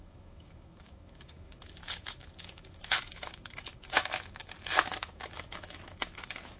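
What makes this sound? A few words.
card pack wrapper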